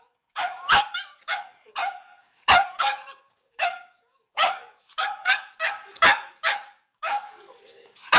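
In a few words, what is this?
dog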